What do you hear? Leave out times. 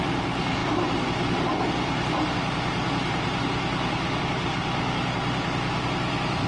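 Diesel engine of heavy construction machinery running steadily.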